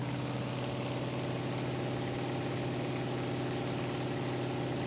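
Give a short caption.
Small plane's piston engine and propeller droning steadily, heard from inside the cabin.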